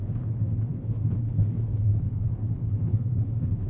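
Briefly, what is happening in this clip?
A car driving on the road: a steady low drone of engine and road noise.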